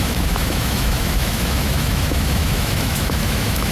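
Steady rain falling, an even hiss with a few separate drops standing out now and then.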